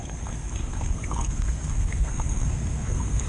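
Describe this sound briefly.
Shallow seawater lapping and sloshing at the waterline right at the microphone: a steady low rumble with many small scattered clicks and drips.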